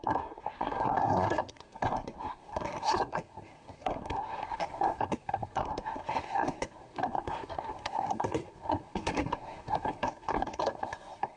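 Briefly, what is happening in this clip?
Irregular knocks, clicks and scraping of things being handled and moved.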